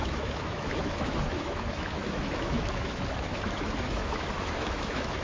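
Steady rush of flowing creek water, an even hiss with no breaks.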